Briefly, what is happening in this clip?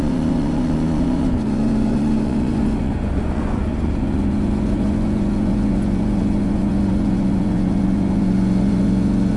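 Triumph Tiger 900 Rally Pro's three-cylinder engine accelerating.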